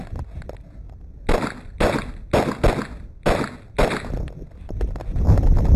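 Six pistol shots fired about half a second apart, followed near the end by a low rumbling rustle of movement.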